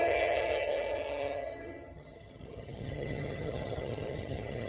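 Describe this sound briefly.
Union Pacific GE AC4400CW diesel locomotive sounding its air horn in a series of long blasts.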